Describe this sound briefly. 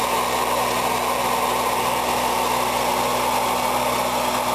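Madpatcher jet-injection pothole-patching machine running with a steady mechanical hum, while stone chippings coated in bitumen emulsion are blown in a continuous rushing stream from its hand-held hose nozzle into a pothole.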